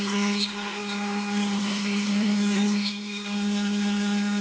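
Makera Carvera Air desktop CNC spindle running at 12,000 RPM with a steady hum while a 30-degree engraving bit cuts into a walnut board.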